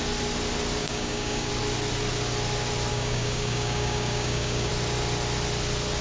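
Steady tape hiss with a low hum from the blank soundtrack of a VHS tape, and one sharp click about half a second in.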